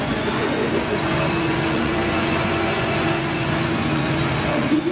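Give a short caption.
Busy restaurant room sound: indistinct voices chattering over a steady low hum.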